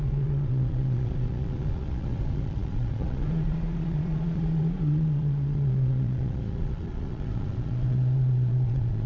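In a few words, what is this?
car engine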